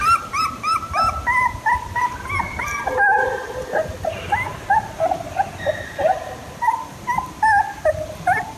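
A litter of young puppies, eyes just opening, whimpering and squeaking: many short high-pitched cries in quick succession, several pups at once, thinning out near the end.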